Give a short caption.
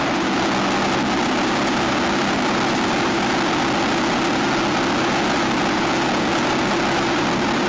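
1960 AJS 650 parallel-twin motorcycle engine running steadily under way.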